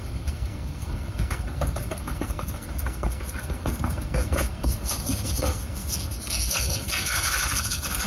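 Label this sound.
paintbrush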